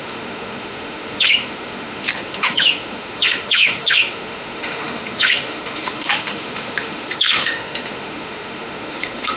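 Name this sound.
budgie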